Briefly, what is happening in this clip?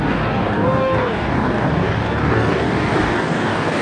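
Large US Marine Corps helicopter flying low overhead.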